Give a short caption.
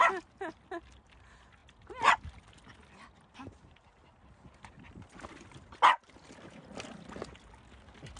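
Pomeranian puppy barking: short, sharp single barks in irregular runs, about twenty in all.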